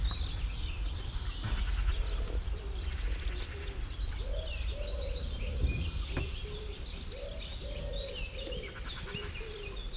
Bredereiche, Fürstenberg/Havel, Deutschland - morning at the river Havel
morning at the river Havel, village of Bredereiche. Drone from cars on cobblestones, an angler leaves the place, jackdaws around.
(Sony PCM D50, Primo EM 172)
Brandenburg, Deutschland, 13 July 2019